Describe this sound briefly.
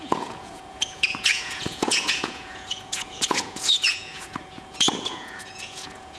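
Tennis racket strikes and ball bounces of a serve and the rally that follows on an outdoor hard court.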